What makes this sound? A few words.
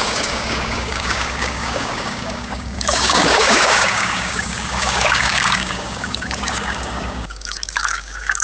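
pouring water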